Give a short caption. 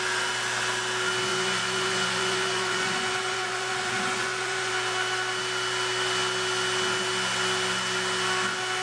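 Makita router on a DIY CNC machine running steadily as it carves a wooden sign, a loud, even machine whir.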